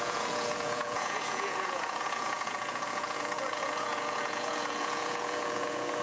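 Ship's engine and deck machinery running steadily: a constant hum with several held tones under an even noise.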